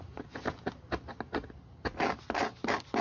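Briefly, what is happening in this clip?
Hand-scraping old material off a high-heeled shoe's heel.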